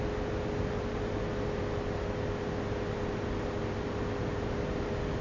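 Steady background noise: an even hiss with a constant hum, unchanging throughout.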